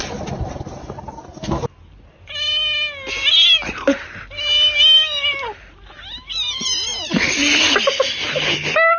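A domestic cat yowling: about four long, drawn-out meows, each about a second long and bending in pitch, with a harsher, raspy stretch near the end.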